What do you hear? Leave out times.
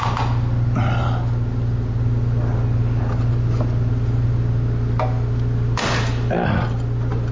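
Metal clicks, scrapes and knocks of a screwdriver prying at the wire retaining clip of a VW Beetle's valve cover.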